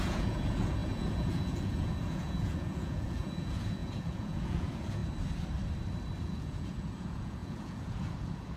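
Low rumble of the last covered hopper cars of a freight train rolling away, fading steadily as the tail end of the train draws off down the track.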